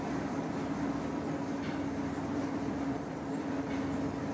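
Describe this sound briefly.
Steam-driven rice mill machinery running: belt-driven pulleys and milling machines making a steady, loud clattering din over a constant hum, with faint clicks.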